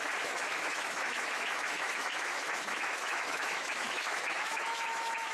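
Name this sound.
applause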